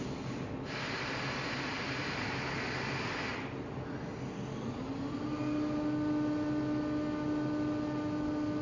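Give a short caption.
Hermle CNC milling machine running between cuts with a steady mechanical hum.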